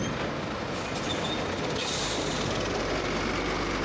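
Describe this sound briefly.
Heavy diesel engines of a tipper truck and an asphalt paver running together as asphalt is fed into the paver.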